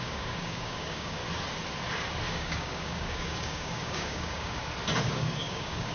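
Chikuho Electric Railroad 3000 Series train pulling away from a station, heard from the cab: a steady low running rumble of motors and wheels, with a few light clicks and a louder clunk about four and a half seconds in.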